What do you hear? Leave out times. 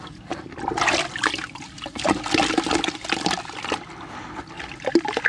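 Hands squishing wet, sandy mud and sloshing muddy water in a bucket.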